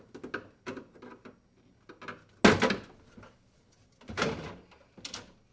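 Plastic clicks and knocks as the KitchenAid refrigerator's water reservoir access panel is pried down off its mounting posts with a flathead screwdriver, with two louder clunks about two and a half and four and a half seconds in.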